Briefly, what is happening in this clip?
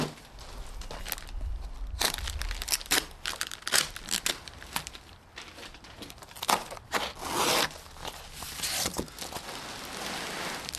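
Cardboard box and plastic wrap being handled and opened.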